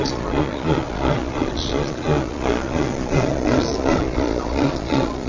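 Steam-style park railroad locomotive and its passenger cars passing close, a steady rumble and hiss with a regular beat about twice a second.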